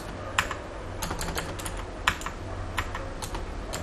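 Computer keyboard keystrokes: scattered single key clicks at irregular intervals, over a steady low hum.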